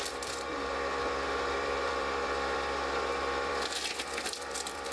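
A pneumatic tool, fed by a small air compressor, running steadily while it breaks up a plywood floor, with bursts of wood cracking and splintering at the start and again about four seconds in.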